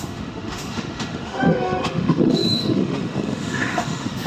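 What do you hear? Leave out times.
Subak Raftar Express railcar train running at speed, heard from an open coach door.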